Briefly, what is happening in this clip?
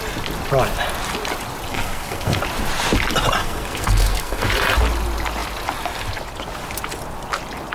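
Scattered small knocks, clicks and rustles from a man shifting about in an inflatable dinghy and handling its davit lines.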